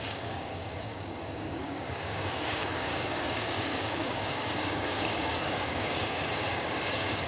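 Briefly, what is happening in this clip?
De Havilland Canada Dash 7 four-engine turboprop running: a steady drone of engines and propellers with a thin high whine.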